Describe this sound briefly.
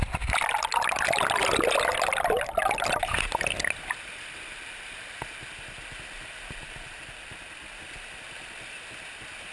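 Steady rush of river water running over a stony riffle.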